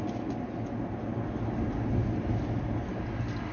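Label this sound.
car interior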